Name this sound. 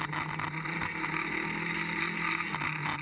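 tricopter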